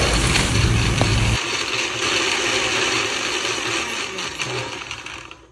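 Countertop blender with a glass jar running, grinding nuts, raisins and cardamom seeds in a little milk. It runs steadily, then runs down and stops near the end.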